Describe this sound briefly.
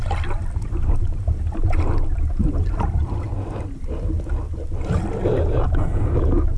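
Muffled low rumble and rush of water moving past an underwater camera housing as a freediver swims.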